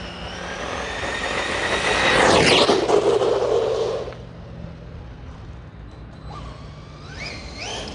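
Maverick Quantum MT Flux brushless RC monster truck on a 3S battery making a speed pass: its high motor whine rises as it approaches, peaks with a rush of tyre and air noise about two and a half seconds in, then drops in pitch and fades. A fainter whine, wavering in pitch, comes back near the end.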